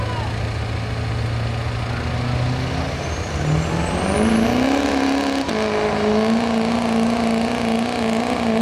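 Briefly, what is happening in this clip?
Chevrolet Silverado pulling truck's Duramax turbo-diesel V8 hauling a weight-transfer sled.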